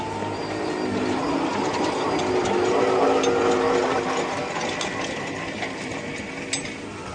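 Naïo TED electric vineyard robot running past at close range, a steady mechanical whir that swells to its loudest about three to four seconds in and then eases off, with light clicks on top.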